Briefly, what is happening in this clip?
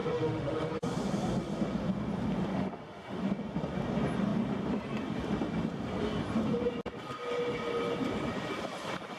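Manx Electric Railway tramcar running along the line, heard from an open-sided carriage: a continuous rumble and clatter of the wheels on the track.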